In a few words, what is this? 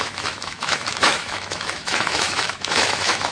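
plastic bag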